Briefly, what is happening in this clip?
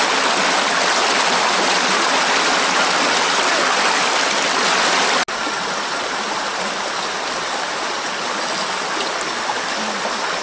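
Steady rush of flowing river water.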